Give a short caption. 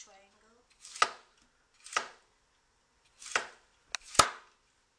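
Chinese cleaver chopping peeled Chinese yam on a wooden cutting board.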